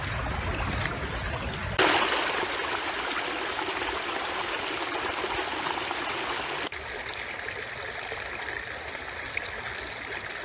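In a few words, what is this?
stream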